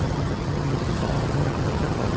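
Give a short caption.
Rough sea surf breaking and washing over shore rocks, with wind buffeting the microphone.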